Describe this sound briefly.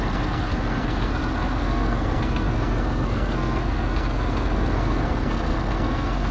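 International Harvester TD24 crawler's 1091-cubic-inch diesel engine running steadily.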